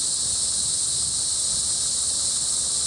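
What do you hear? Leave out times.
Steady, high-pitched insect chorus, an unbroken shrill drone that holds an even level throughout.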